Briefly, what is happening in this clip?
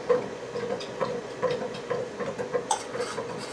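Small clicks and knocks of PVC fittings, solvent-cement cans and their dauber lids being handled on a workbench during solvent welding.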